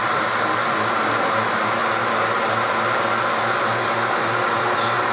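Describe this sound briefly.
Braun type 4250 juicer-blender running steadily: its electric motor spins the blade through a jug of red fruit with an even whine.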